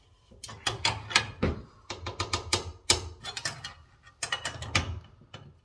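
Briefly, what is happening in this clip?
A steel wrench working a brass pump union nut tight, in runs of quick metallic clicks and scrapes as the jaws grip, turn and are reset on the fitting.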